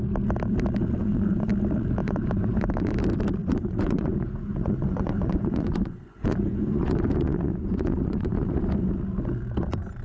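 Mountain bike tyres rumbling over wooden boardwalk planks, with rapid clattering and rattling from the bike and wind buffeting the microphone. The noise drops out briefly about six seconds in, then resumes. It is quieter near the end, where the bike is on dirt.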